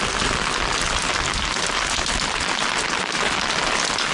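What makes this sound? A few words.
rain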